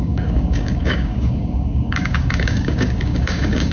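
Light clicks and scratches of a short jumper wire being worked into the terminals of a plastic two-gang two-way wall switch, with a quick run of sharper clicks about halfway through.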